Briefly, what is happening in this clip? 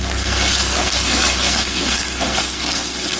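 Moong dal bubbling and sizzling in an aluminium pan on a gas stove: a steady crackling hiss over a low hum.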